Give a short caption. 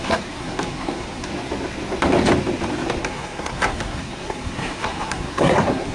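Clear plastic blister packaging being handled: scattered crinkles, clicks and rustles of stiff plastic.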